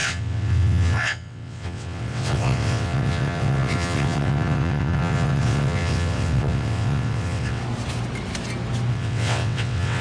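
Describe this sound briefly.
Light metallic clicks and knocks as a VW Beetle's front steering knuckle is swung outward and the CV axle's splined end slides out of the wheel hub.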